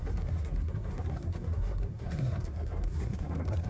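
A sedan driving in heavy rain: a steady low rumble of engine and tyres on the wet road, with the hiss of rain and spray over it.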